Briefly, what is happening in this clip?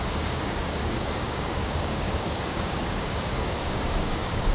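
Steady rushing hiss, like falling or breaking water.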